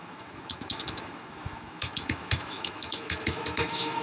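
Typing on a computer keyboard: a few quick keystrokes about a second in, then a faster run of keystrokes from about two seconds in.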